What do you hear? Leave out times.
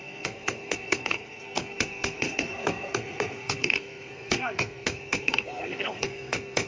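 Hand hammer forging a sickle blade on a steel anvil block.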